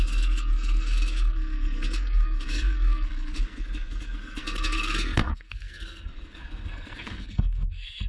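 2004 Maico 500 two-stroke single running on a tight trail, with brush scraping along the bike. About halfway through comes a sharp knock, then the engine cuts out and only clattering and rustling are left.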